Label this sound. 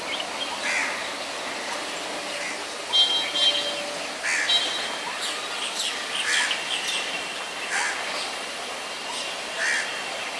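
bird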